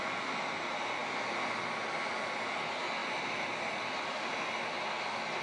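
Handheld electric heat gun running steadily, blowing hot air onto a sneaker's sole protector film to heat it onto the sole.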